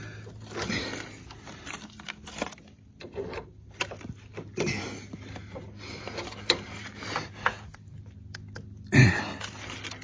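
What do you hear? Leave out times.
Hydraulic hose fitting being turned onto a log splitter's control valve by hand and with a wrench: scattered light metallic clicks, scrapes and handling noises.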